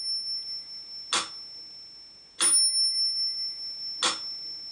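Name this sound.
metronome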